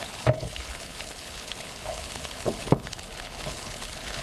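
Chopped shallots sizzling in hot coconut oil in a frying pan as a tempering is fried, stirred with a wooden spatula. There are a few sharp knocks: one about half a second in, and two just before three seconds.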